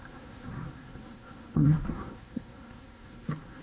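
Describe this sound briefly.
Water splashing and slapping against a Surfetto Aloha sailing kayak's hull as it is paddled through small waves: irregular splashes and knocks.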